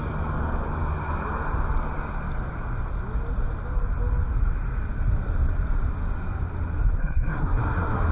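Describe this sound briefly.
Strong wind buffeting the microphone, a steady low rumble with gusts.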